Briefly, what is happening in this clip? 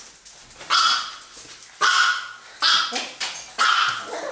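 Excited dog barking.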